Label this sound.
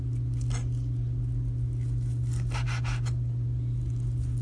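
kitchen knife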